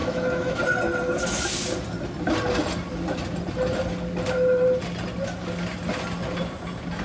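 Kawasaki light rail trolley rolling slowly around a tight street-track curve, its wheels squealing against the rails in a steady high tone that comes and goes. Sharp clacks sound as the wheels cross the junction trackwork, and a brief hiss comes about one and a half seconds in.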